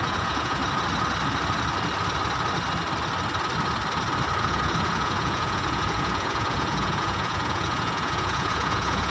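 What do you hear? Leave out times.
Heavy truck's diesel engine running steadily at low speed, with a steady high whine over it.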